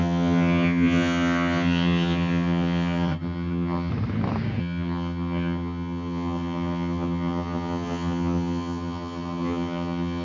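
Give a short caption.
Several classic motocross bikes racing on a dirt track, their engines revving up and falling away as they pass, with overlapping engine notes.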